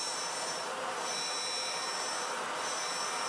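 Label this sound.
belt sander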